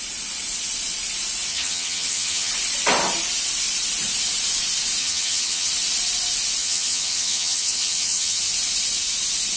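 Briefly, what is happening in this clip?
Butter sizzling as it melts in a hot nonstick frying pan.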